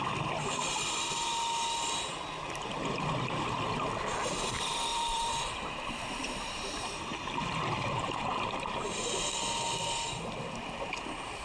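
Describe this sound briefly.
Scuba diver breathing through a regulator underwater: a hiss on each inhalation.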